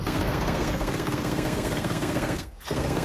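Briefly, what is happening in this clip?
Battle-scene soundtrack of heavy gunfire: machine-gun fire and rifle shots.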